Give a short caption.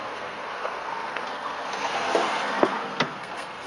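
Passing road traffic noise swells and fades.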